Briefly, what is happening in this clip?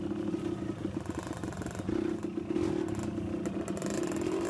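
Dirt bike engines running at low speed over a rough trail, with the knocks and clatter of the bikes over ruts and brush.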